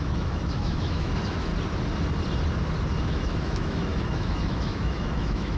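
Steady low rumble of outdoor background noise, with faint short high chirps over it.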